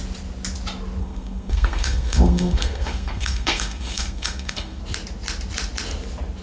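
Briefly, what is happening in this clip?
Dog nail clippers snapping through an Airedale terrier's claws.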